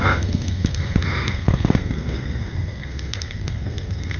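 Wood campfire, a long fire of burning logs, crackling faintly with scattered sharp pops, a few louder ones about two seconds in.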